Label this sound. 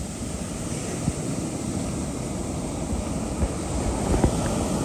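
ocean surf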